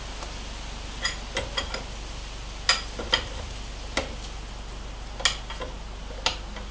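Sharp, irregular metal clicks and clinks of hand tools working a fuel-hose fitting clamped in a bench vise. There are about a dozen of them, and the loudest comes near the end.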